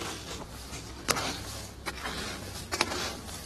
Saint-Mammès, France - Bridge on the Loing river
Walking on the completely frozen wooden bridge over the Loing river.